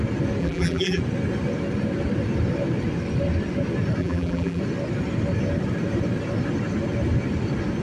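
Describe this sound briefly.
Car running at about 100 km/h, heard from inside the cabin: steady road and engine noise with a low rumble and a faint steady hum.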